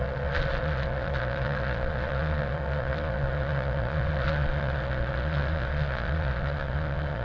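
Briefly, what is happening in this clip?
Honda X4 motorcycle's inline-four engine running at a steady cruise, with wind rushing over the action camera's microphone.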